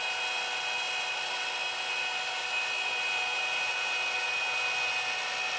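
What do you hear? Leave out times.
Wood router in a Maslow CNC sled running at full speed with a steady whine, its bit cutting through plywood.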